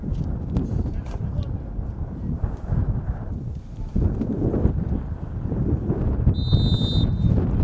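Referee's whistle blown once for the kickoff, a single high blast of a little under a second near the end, over a steady low rumble on the microphone.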